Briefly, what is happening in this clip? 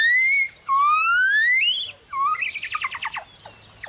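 Birds calling. First comes a series of clear whistled notes, each rising in pitch and getting shorter and quicker.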